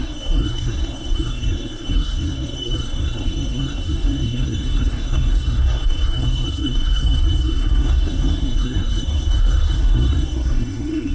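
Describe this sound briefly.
CNC machining centre milling an engine block: a steady high spindle whine over a low rumble, with a faint irregular rattle of the cutting.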